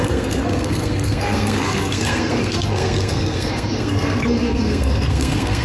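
A cat chewing a piece of raw fish: soft, irregular clicks and smacks of eating.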